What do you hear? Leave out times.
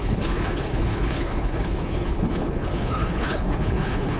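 Freight train running along the track, heard from on board: a loud, steady rumble of wagons and wheels with repeated short clicks and knocks of the wheels over the rails.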